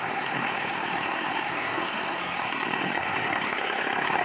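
Mahindra 475 DI tractor's diesel engine idling steadily.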